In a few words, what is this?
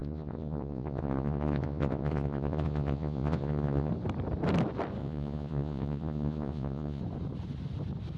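wind and surf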